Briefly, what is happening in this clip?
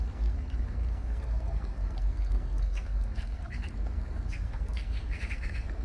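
A shallow pebbly stream trickling steadily, with a steady low rumble underneath. A bird calls over it in several bouts of rapid chattering.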